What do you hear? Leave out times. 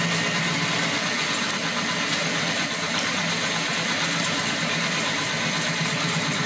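Victor metal lathe taking a roughly 1.5 mm cut along the outside of a 4-inch metal bar under power feed, with a steady machining noise from the spindle drive and the tool cutting, plus a steady faint whine.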